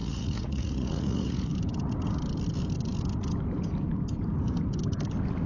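Wind buffeting an action camera's microphone on a kayak: a steady low rumble, with the faint wash of water around the hull.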